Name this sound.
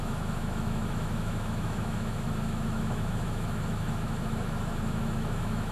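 car engine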